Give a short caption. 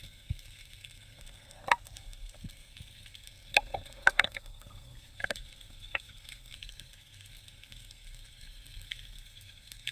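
Underwater ambience: a low steady rumble with scattered sharp clicks.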